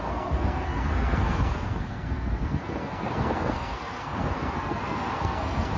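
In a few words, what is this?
road traffic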